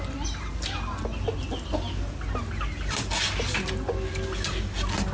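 Chickens clucking, with a few sharp clicks of a spoon against a plate, the loudest about halfway through.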